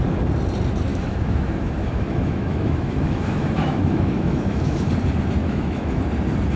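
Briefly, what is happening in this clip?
Freight train of tank cars and covered hopper cars rolling past, a steady rumble of steel wheels on the rails.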